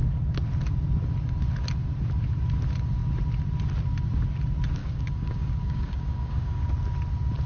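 A steady low rumble with a thin steady whine above it and a few faint ticks.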